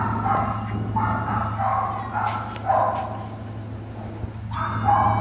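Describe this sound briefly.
Dogs yipping and barking again and again, each call stepping from a higher pitch down to a lower one.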